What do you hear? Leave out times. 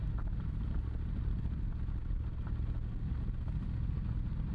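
Yamaha MT-07's parallel-twin engine running through an SP Tadao Power Box full exhaust while riding, a steady exhaust note.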